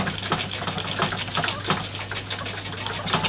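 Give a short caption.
Several pet rats chewing peas, a steady stream of fast small clicks and crunches, over a low steady hum.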